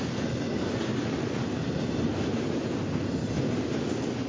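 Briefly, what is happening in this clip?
Intermodal freight train's cars rolling steadily past, with a continuous rumble and wheels clicking over rail joints.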